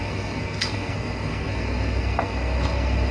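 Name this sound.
cutlery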